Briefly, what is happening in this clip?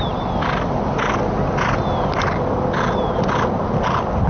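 Horse cantering on grass.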